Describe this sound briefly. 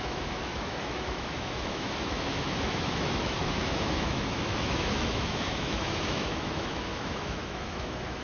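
Surf breaking and washing on a rocky shore in heavy swell, with wind on the microphone.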